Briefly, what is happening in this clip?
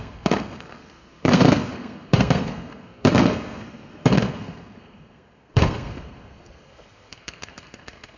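Fireworks display.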